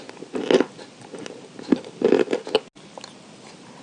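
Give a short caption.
Close-miked biting and chewing of frozen yogurt spooned from the tub: loud, irregular crunches one after another.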